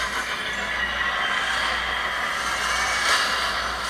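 Movie trailer soundtrack: a steady rushing noise with no beat and no voice.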